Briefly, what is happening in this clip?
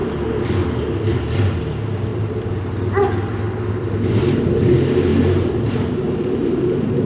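Polaris Sportsman 700 X2 EFI ATV engine running steadily and pulling away under light throttle.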